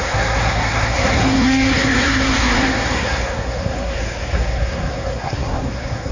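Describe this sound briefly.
Radio-controlled model helicopter in flight: a steady whine from its rotors and motor as it climbs away.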